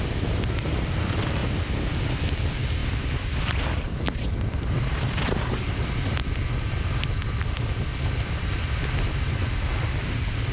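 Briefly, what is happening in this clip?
Wind rumbling and buffeting on the microphone of a motorcycle under way, over the hiss of tyres on a wet road and the faint drone of the engine.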